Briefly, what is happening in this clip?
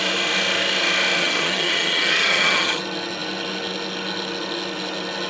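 Wood lathe running with a steady hum while a spindle gouge cuts the outside of a spinning oak blank, giving a continuous rasping hiss of shavings.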